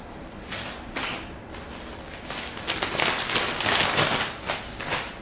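Plastic mailer bag crinkling and rustling as a garment is stuffed back into it, in a string of short crackly bursts that grow busier and loudest about three to four seconds in.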